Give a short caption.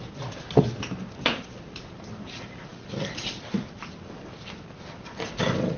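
Malshi (Maltese × Shih Tzu) puppies and their mother play-fighting: scattered short puppy noises and scuffling, with claws tapping on a hardwood floor.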